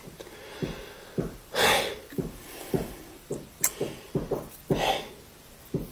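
A man eating condensed chicken noodle soup straight from the can: irregular gulps and wet mouth clicks, with two heavy noisy breaths about two and five seconds in.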